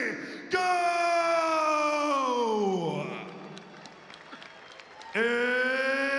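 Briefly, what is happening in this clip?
A man's announcing voice in long, drawn-out calls, three held syllables with the pitch sliding down on each, echoing in an arena.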